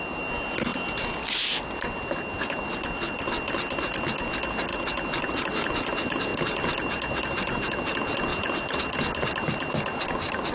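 Willcox & Gibbs chain-stitch sewing machine running and stitching through cloth: a fast, even ticking of about eight stitches a second. Before it starts there is a sharp click and a short rustle.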